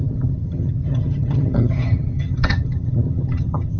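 A few faint clicks and taps of plastic dollhouse toys being handled, over a steady low hum.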